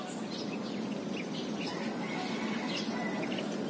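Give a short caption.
Flock of yellow-vented bulbuls chirping, many short scattered calls over a steady background hiss.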